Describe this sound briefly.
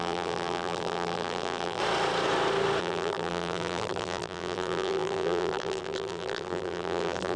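Hydraulic log splitter running steadily, its motor and pump holding one even tone, while logs crack apart on the splitting wedge.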